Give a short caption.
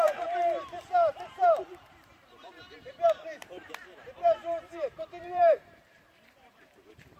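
Loud voices shouting on a football pitch: rapid short calls, one after another, in two runs, with a few sharp knocks among them.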